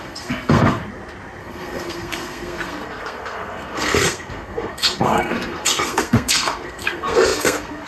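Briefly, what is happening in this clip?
Eating at a table.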